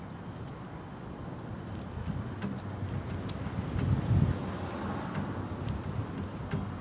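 A car passing on the street over steady traffic noise, growing louder to its loudest about halfway through and then easing off.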